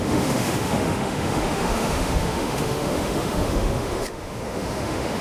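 Ocean surf washing and breaking against lava rocks, a steady rushing, with wind buffeting the microphone. The level drops briefly a little past three and a half seconds in.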